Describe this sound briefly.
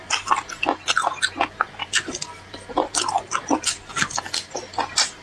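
Close-up mouth sounds of a person eating braised beef marrow bones.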